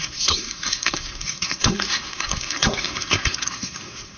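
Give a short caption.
Hoe chopping into hard, dry, cracked clay.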